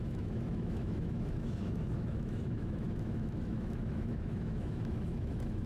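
Steady, loud low rumble in the cabin of an Airbus A380 on the runway just after touchdown: engine and runway noise as the airliner slows.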